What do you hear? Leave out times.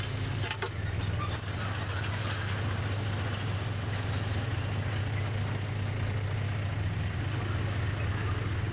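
Heavy diesel construction machine running steadily with a low engine drone.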